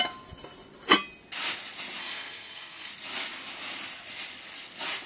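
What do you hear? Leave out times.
Metal clinks from a fork and a thin metal griddle pan over a wood fire as flatbread is turned on it.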